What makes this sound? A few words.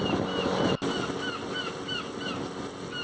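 birds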